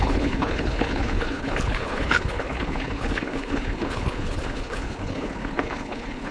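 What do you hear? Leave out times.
Mountain bike riding a trail.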